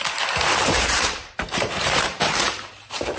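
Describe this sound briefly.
Crumpled packing paper being pulled out of a box and handled, crinkling and rustling in repeated bursts, with a few knocks.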